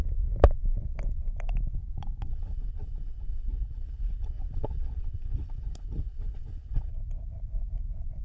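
Binaural ear-licking: wet licks and mouth clicks close against a dummy-head microphone's ear, many short smacks over a steady low rumble.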